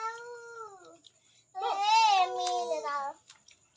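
A child's voice making two drawn-out, wordless high-pitched sounds. The first falls in pitch, and the second starts about two seconds in.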